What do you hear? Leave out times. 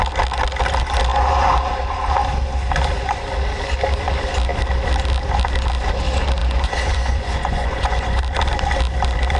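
Steady low rumble of wind and jolting on a moving camera's microphone, with a constant hum above it.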